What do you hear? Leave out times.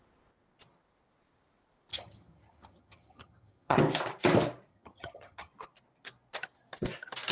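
Irregular knocks, thuds and clicks.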